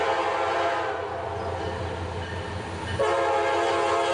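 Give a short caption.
Freight cars rolling past with a steady rumble and the clickety-clack of wheels over rail joints. After a cut, a Norfolk Southern diesel locomotive sounds its multi-note air horn in four blasts, long, long, short, long: the grade-crossing signal, with the engine's low rumble underneath.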